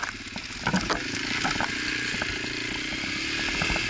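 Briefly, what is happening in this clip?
Yamaha TT-R125 dirt bike's single-cylinder four-stroke engine heard from on board, its revs rising and falling again and again as it is ridden, with scattered knocks and rattles.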